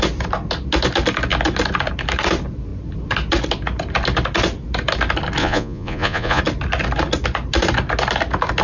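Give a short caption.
Fast, continuous typing on a compact pink Ajazz Bluetooth keyboard with round typewriter-style keycaps: a dense run of light key clicks with an occasional louder stroke.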